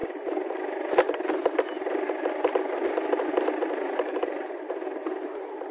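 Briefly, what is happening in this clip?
Motorcycle tricycle's small engine running as it rides over a rough dirt road, with the frame rattling and clattering over the bumps.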